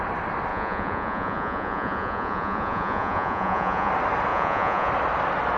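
City street traffic noise: a steady rush of passing vehicles, swelling slightly about two-thirds of the way through.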